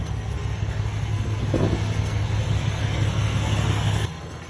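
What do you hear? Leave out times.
Semi truck's diesel engine running with a heavy, steady low rumble.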